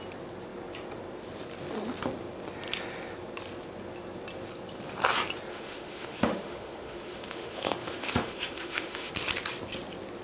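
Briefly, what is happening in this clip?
Kitchen knife cutting a raw pheasant apart on a plastic cutting board: scattered clicks, crackles and knocks as the blade works through the joints and meets the board.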